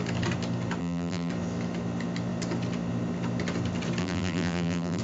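Typing on a computer keyboard: a quick, irregular run of key clicks, over a faint steady low hum.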